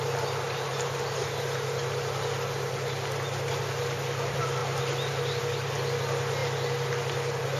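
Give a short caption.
Steady low droning hum of a running motor, with a thin higher hum held over it.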